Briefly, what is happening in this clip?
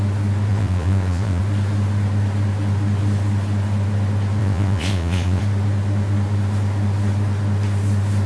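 Steady low electrical hum, a deep drone with a few higher overtones over a faint hiss, unchanging throughout, with a few faint clicks.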